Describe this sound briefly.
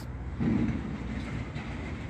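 Street traffic noise: a steady low rumble of passing vehicles.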